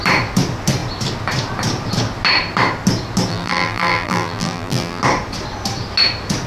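Kitchen knife chopping rapidly on a cutting board, about four strikes a second, some louder than others.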